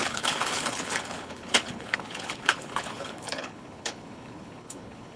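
Plastic zip-lock bags of stone beads being handled: a crinkling rustle for about two seconds, then a few scattered sharp clicks.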